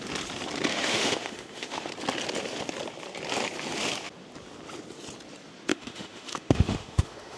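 Nylon rustling and crinkling as a rucksack and gear are shoved into a tent over the groundsheet, in several waves. After that it goes quieter, with a few low thumps near the end.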